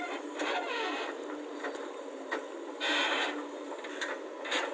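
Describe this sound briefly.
JCB 3DX backhoe loader digging into a bank of red earth: its diesel engine runs steadily under sharp knocks and scrapes of the steel bucket in the soil.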